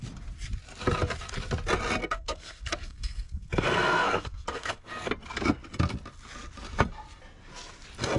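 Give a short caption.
Concrete flat roof tiles being worked loose with a flat bar and lifted out: hard knocks and clinks of tile against tile, with scrapes of tile sliding over tile.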